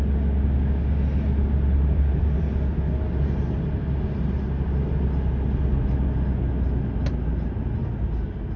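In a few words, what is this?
car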